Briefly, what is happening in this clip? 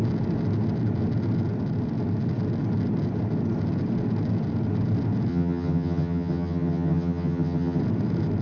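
Steady cabin roar of an Airbus A330-200 airliner in flight: engine and airflow noise heard inside the cabin, low and even, with no change in level.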